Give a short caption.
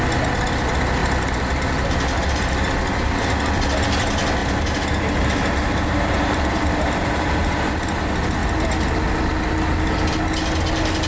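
Scania N113CRB bus on the move, heard inside the cabin: the rear-mounted 11-litre straight-six diesel and Voith automatic gearbox drone steadily.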